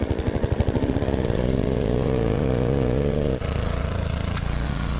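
Pressure washer's Honda GCV small gas engine just started, firing unevenly at first, then picking up speed with a rising whine. About three and a half seconds in its note changes abruptly, as the spray gun comes into use, and it then runs steadily.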